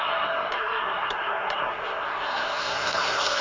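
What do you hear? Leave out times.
Märklin H0 model diesel locomotive running along the track.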